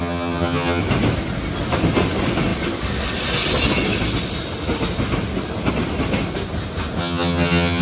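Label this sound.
freight train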